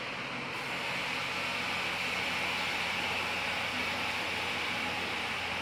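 Machinery running steadily: a low hum under a hissing band, with a brighter hiss joining about a second in.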